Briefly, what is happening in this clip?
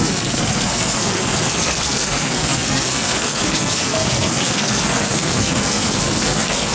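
Heavy rain pouring steadily.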